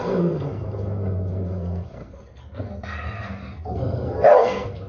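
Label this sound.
dog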